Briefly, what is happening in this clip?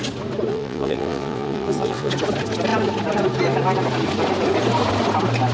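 Indistinct conversation among a few people standing around a parked motorcycle, with a steady low hum underneath.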